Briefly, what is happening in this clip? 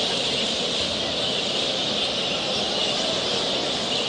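Steady din of many caged canaries and finches chirping and singing at once, filling the hall.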